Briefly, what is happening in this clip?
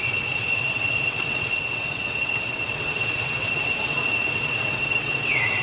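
Insects, crickets, keep up a steady, high-pitched drone. Short chirps that fall in pitch come now and then.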